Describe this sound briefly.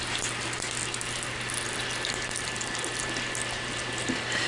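Pop Rocks candy crackling in faint, irregular little pops and clicks as a cat licks the pieces, a few louder snaps among them.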